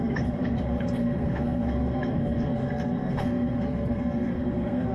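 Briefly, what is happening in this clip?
A cat licking and chewing wet flaked tuna cat food from a hand-held dish: many small, wet clicks, busiest in the first two-thirds, over a steady hum.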